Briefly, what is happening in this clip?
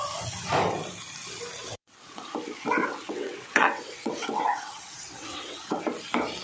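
A spatula stirring and scraping thick masala-coated chicken around a non-stick pan, in irregular strokes with clinks against the pan.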